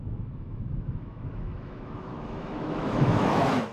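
McLaren MP4-12C supercar with its twin-turbocharged V8, driving toward and past the microphone. The engine and rushing noise grow steadily louder and brighter, peak near the end, then cut off suddenly.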